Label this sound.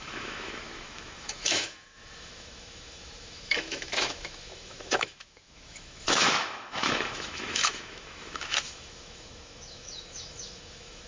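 shotgun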